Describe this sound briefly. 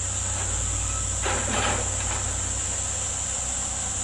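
Hydraulic excavators' diesel engines running with a steady low rumble, with a few short clanks now and then as they dig. A steady high-pitched insect buzz runs over it.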